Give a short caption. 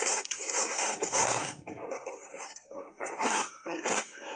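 Mouth chewing and crunching refrozen ice coated in matcha powder.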